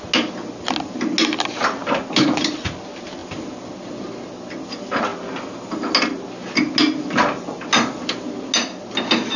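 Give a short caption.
Metal-on-metal clanks and clicks as a chuck key is worked in a metal lathe's four-jaw chuck and steel tools are handled and set down.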